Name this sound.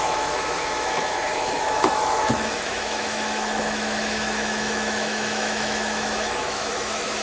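hair dryer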